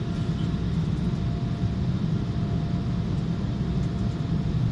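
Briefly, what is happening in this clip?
Jet airliner cabin noise in flight, heard at a window seat over the wing: a steady low rumble of engines and airflow, with a faint thin whine above it.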